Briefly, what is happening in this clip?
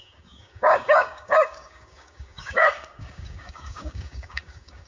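Dog barking in rough play between a whippet and a German shepherd: short single barks at irregular intervals, a dozen or so in all.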